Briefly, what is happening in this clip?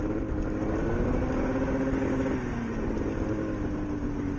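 Twin-cylinder two-stroke engine from a 1979 Arctic Cat El Tigre 5000 snowmobile, powering a go-kart and revving up and down again and again as it is driven.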